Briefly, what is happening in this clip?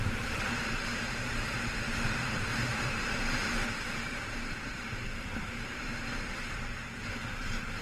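2008 Kawasaki Ninja 250R's parallel-twin engine running as the bike rides along.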